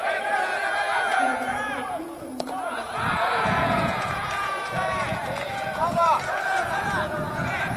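Many voices shouting and calling around a baseball ground, with one sharp pop about two seconds in, which fits a pitch smacking into the catcher's mitt for strike three.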